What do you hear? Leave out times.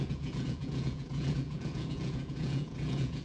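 A few short knocks.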